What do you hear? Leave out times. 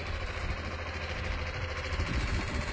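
Small Citroën tractor engine running steadily under load as it pulls two grain hopper trailers, with a few louder knocks along the way.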